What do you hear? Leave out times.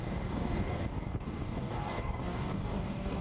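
Rotax 125cc two-stroke kart engine running hard under the driver, revs rising and falling through the corners.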